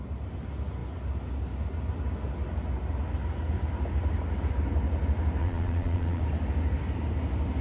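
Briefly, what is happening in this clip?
Double-stack intermodal freight cars rolling past on a curve: a steady low rumble of steel wheels on rail, with faint high wheel squeal at times.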